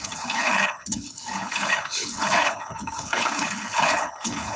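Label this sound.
stirring pan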